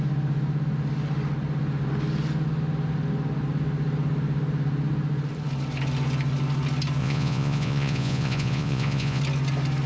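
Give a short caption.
Heavy diesel engine of a slipform concrete curbing machine running steadily at a constant pitch as it works.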